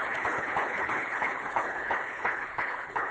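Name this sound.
applause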